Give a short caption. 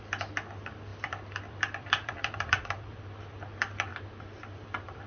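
Steel spoon clicking and scraping against a small white bowl while stirring milk powder and custard powder into cold milk, working it into a smooth paste so it won't go lumpy.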